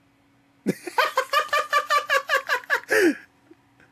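A man laughing in a rapid, high-pitched giggle: about a dozen quick, even bursts over two seconds, ending in one longer falling breath of laughter.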